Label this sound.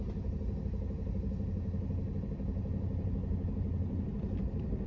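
truck engine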